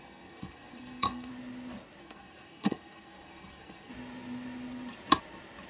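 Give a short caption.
An X-Acto knife cutting and poking through thin FEP film stretched on a plastic resin vat frame, giving three sharp clicks, the first the loudest, with lighter ticks between.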